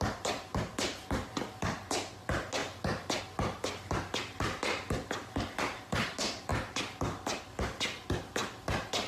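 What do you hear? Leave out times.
Football being juggled.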